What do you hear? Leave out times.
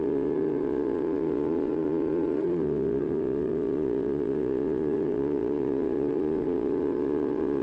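Triumph Thruxton R's 1200 cc parallel-twin engine at full throttle, shifting up through the gears.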